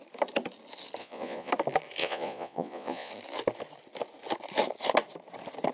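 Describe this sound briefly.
A Monster Jam toy monster truck's cardboard-and-plastic blister pack being torn open by hand: irregular crinkling of the plastic, ripping of card and paper, and sharp clicks.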